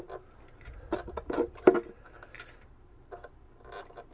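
Irregular light clicks and taps of pliers and thin brass wire being worked against a carbon-fibre boat hull at its antenna through-hole, with a sharper click about two seconds in.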